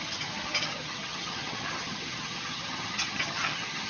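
Chili sauce and oil sizzling steadily in a frying pan, with a few light clicks of a spoon against the pan near the start and again about three seconds in.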